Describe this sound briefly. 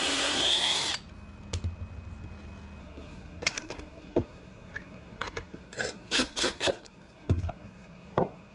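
Cordless drill running into a wooden panel in several bursts.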